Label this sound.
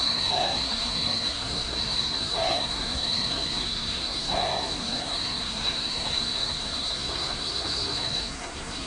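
animal trill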